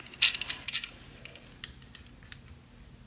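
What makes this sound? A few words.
allen wrench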